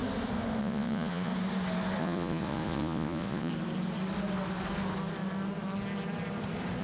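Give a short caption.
BTCC touring cars with 2-litre turbocharged four-cylinder engines racing past trackside in a continuous stream. Several engine notes overlap, each rising as a car accelerates and dropping back at each gear change.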